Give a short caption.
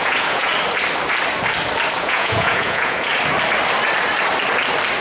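Crowd of student spectators clapping steadily, a dense patter of many hands.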